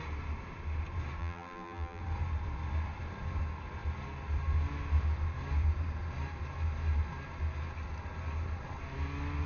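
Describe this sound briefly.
Ski-Doo snowmobile's Rotax engine running under way across snow.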